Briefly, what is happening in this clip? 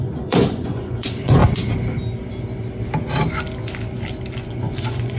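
A wooden spoon stirring ground meat in a skillet, with sharp knocks and scrapes against the pan.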